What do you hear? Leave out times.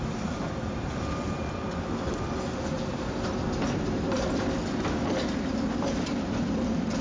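Tram running close by on its rails.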